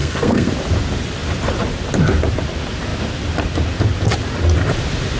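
Gloved hands working half-inch chicken wire into a shallow trench of gravelly dirt: light rustling and scraping of the wire mesh and soil, with a few sharp clicks, the clearest about three and a half and four and a half seconds in.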